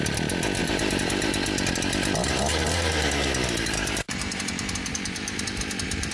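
Small two-stroke engine of a Zipper ZI-GPS182J brush cutter running steadily, briefly louder about two and a half seconds in. It cuts out for an instant about four seconds in, then runs on a little quieter.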